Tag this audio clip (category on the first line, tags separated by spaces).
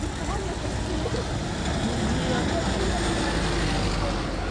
Soundscapes > Urban
bus transportation vehicle